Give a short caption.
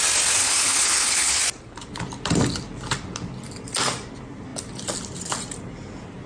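Handheld shower head spraying water over a fishing rod and baitcasting reel on a tiled floor.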